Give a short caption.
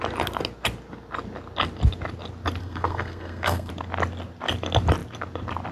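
Close-miked mouth sounds.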